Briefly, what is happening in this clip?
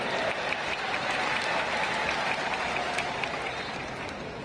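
Football supporters in a stadium stand clapping and chanting, a mass of hand claps over a wash of voices.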